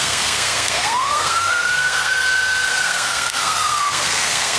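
A single siren wail sweeps up, holds, then slides slightly down and cuts off, over the steady rush of heavy rain and water on a flooded road.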